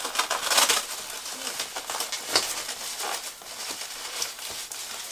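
Paper covers of advent-calendar cups being poked through and rustled by fingers: a burst of crinkling and tearing in the first second, then softer scattered rustles and taps.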